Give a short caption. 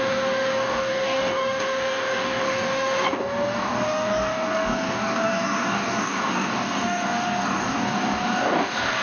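Sharp EC-KP7F-A canister vacuum cleaner running steadily, its motor whine rising and falling in pitch several times as the skirt fabric is sucked into the nozzle, blocking the airflow, and is pulled free. A few brief knocks of the nozzle and tube come through the motor noise.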